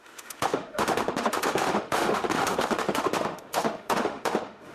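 M16 rifle fire: sharp shots begin about half a second in and pile up into a dense, overlapping string of rapid shots for about three seconds. A few separate shots follow near the end.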